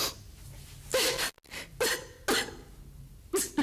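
A person making short, breathy, voice-like bursts without words, about six in four seconds and irregularly spaced, the loudest about a second in.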